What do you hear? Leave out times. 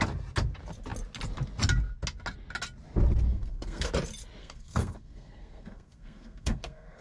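Keys on a red tag jangling, with clicks and knocks as things are handled in a light aircraft's cockpit.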